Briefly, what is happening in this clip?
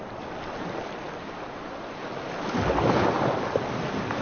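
Sea waves washing steadily.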